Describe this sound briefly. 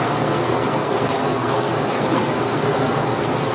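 Steady hum and hiss of background room noise, unchanging throughout.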